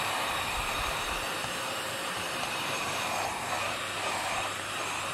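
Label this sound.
motor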